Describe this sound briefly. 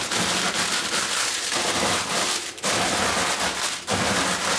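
Wooden rolling pin pressed and rolled over sugar cookies sealed in a plastic roasting bag: the cookies crunch and crackle as they break into crumbs and the plastic crinkles, in repeated strokes with brief pauses between them.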